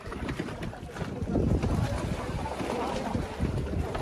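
Wind rumbling on the microphone over choppy sea water lapping and splashing, with a child kicking in the water in a swim ring.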